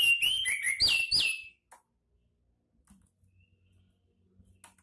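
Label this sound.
thrush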